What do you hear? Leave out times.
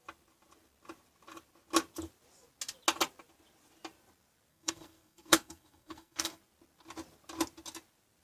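Sheet-metal case of an ATX PC power supply being unscrewed and opened by hand: many sharp clicks and metallic clinks from the screwdriver, screws and case, with longer spells of rattling and scraping as the cover is worked loose and taken off.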